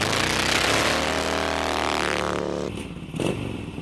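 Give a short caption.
Harley-Davidson Dyna Street Bob's Twin Cam 96 V-twin running through Vance & Hines aftermarket pipes.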